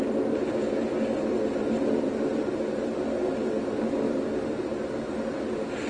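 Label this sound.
aircraft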